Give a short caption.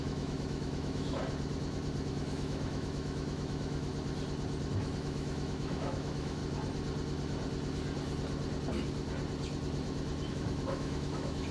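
Inside a JR West 105 series electric multiple-unit car, the car's machinery makes a steady hum with several tones, with a few faint clicks.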